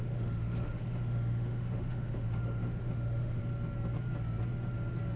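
McCormick MC130 tractor engine running steadily under load while pulling a disc harrow, heard from inside the cab: an even, deep drone with a thin, steady whine above it.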